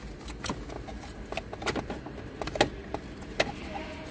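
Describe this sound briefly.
Plastic dashboard trim and its clips being handled and pushed into place in the dash opening: a run of irregular clicks and knocks over a steady low hum.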